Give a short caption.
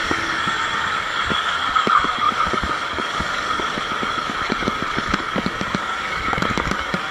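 Sodi SR4 rental kart's engine running steadily under load, heard from the kart itself.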